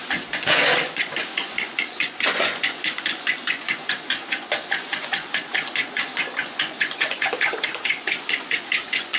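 Raw eggs being beaten briskly in a bowl, the utensil clicking against the bowl about five times a second. One louder knock comes about half a second in.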